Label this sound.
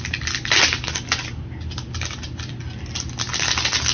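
plastic packaging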